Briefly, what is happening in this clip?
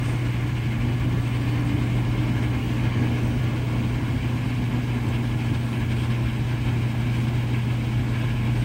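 Steady low hum.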